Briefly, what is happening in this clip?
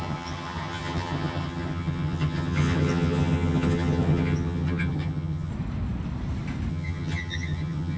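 Road traffic passing: several vehicles go by one after another, each a rising and fading rush of tyre and engine noise.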